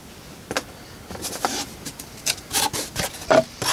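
Handling noise as a folding knife and a sheet of cardboard are picked up off a tabletop: a few light clicks and rustles, with one sharper knock about three and a half seconds in.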